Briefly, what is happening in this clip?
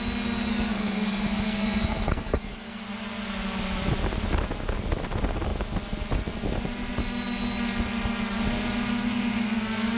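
3DR Iris+ quadcopter's four brushless motors and propellers whining steadily, heard close up from the camera on board. The pitch shifts down and wobbles now and then as the drone changes speed, with gusts of wind noise on the microphone.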